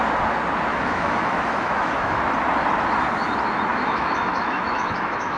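Steady distant city traffic hum. Small birds chirp in short high notes from about three and a half seconds in.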